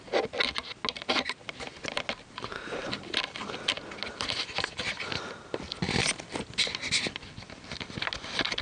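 Handling noise close to a camera-mounted microphone: irregular clicks and small knocks with fabric rustling and scraping between them, growing into a denser rustle near the end.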